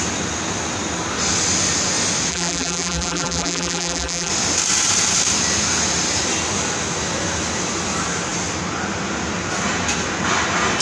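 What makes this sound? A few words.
welder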